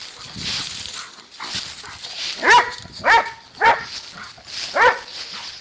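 Dogs playing chase over dry fallen leaves, with paws rustling through the leaves, then a dog barking four times in quick succession from about two seconds in.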